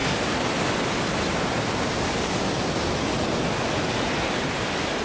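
Ocean surf breaking and washing up a sandy beach: a steady wash of noise.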